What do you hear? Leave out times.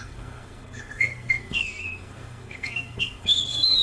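A bird chirping: short whistled chirps and notes that glide downward, coming irregularly.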